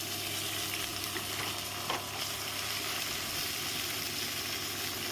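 Chopped onions sizzling steadily as they fry in hot oil with whole spices in a pan, set to cook until golden brown. A single brief tap of a utensil comes a little past one and a half seconds in.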